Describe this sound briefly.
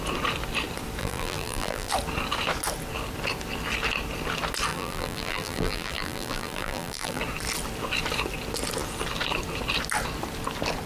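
Close-miked chewing and mouth sounds of someone eating grilled mackerel with white rice: a steady run of short, wet clicks.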